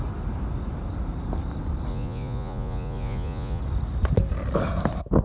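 A steady high insect chorus with a low rumble of movement underneath. A sharp knock comes about four seconds in, followed by a few lighter taps, and then the insect sound cuts off suddenly near the end.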